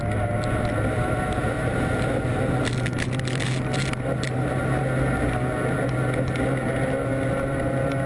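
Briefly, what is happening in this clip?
Formula 1 racing powerboat's outboard engine running flat out at steady high revs, its pitch wavering slightly as the boat skims the water.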